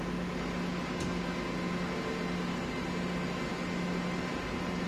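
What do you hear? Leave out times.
Mori Seiki SL-253B CNC lathe indexing its ten-station turret.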